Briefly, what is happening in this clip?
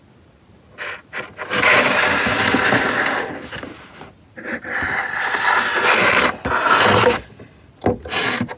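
Clear plastic blister pack and cardboard backing card of a Hot Wheels monster truck crinkling and scraping as it is handled and turned over, in several bouts with short pauses between them.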